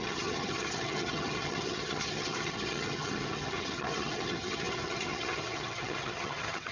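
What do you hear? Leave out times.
Heavy thunderstorm downpour: a steady, dense hiss of rain, with scattered ticks of drops striking nearby surfaces.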